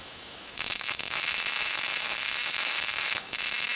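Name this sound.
flyback transformer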